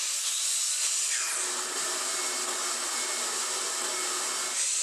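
Kobalt sliding compound miter saw with its vacuum dust-collection hose running, a steady hissing whir.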